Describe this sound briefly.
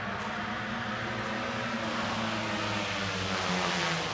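Vintage race car engines running at speed on a road circuit. One car passes.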